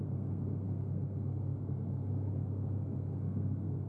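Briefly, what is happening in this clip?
Steady drone of an ATR turboprop airliner's engines and propellers in flight, heard from inside the cabin: a constant deep hum from the propellers over a noisy rush.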